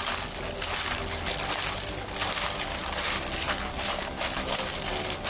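Hands in thin plastic gloves kneading and tossing boiled bracken fern stems with minced garlic and seasoning in a glass bowl. The stems squish wetly and crinkle in repeated strokes, roughly one a second, as the seasoning is worked in.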